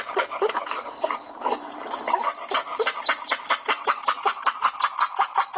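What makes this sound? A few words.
dog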